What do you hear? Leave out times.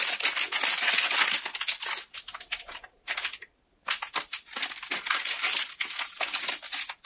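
Plastic candy wrapper crinkling as gloved hands handle it and pull it open.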